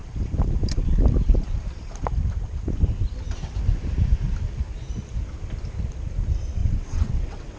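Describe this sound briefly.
Gusty wind buffeting the microphone over water lapping at the wharf, with a few light clicks.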